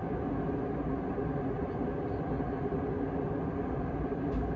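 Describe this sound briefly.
Steady cabin drone of an Airbus A321 in cruise: jet engine and airflow noise, an even rumble with a low hum running through it.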